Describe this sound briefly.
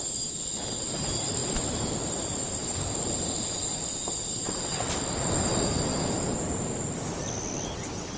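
Insects trilling in one steady, high-pitched drone.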